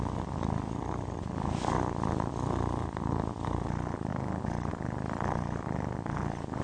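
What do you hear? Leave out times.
Kitten purring while being stroked: a loud, steady, low rumble.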